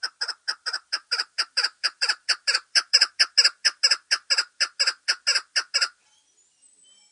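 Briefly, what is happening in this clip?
Chukar partridge calling a long run of repeated 'chuk' notes, its rally call.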